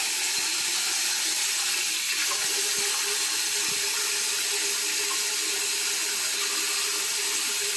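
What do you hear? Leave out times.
Bathroom sink tap running steadily into the basin, an even hiss.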